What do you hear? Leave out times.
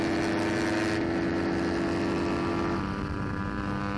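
Race-tuned Yamaha Mio scooter engine (a 230cc four-valve build) running hard on track, heard onboard with wind rush.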